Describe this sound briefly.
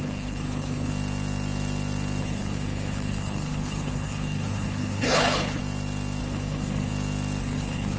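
Steady low electrical hum with a faint high whine above it, during a silent pause.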